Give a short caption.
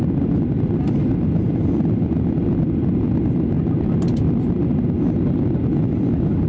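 Boeing 737-800 airliner in the climb after takeoff, heard from inside the passenger cabin: a loud, steady low drone of its CFM56-7B engines and the airflow over the fuselage.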